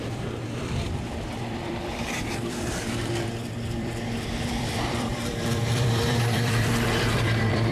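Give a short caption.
A chairlift ride with wind on the microphone and a low, steady hum from the lift's haul rope running over the tower sheaves.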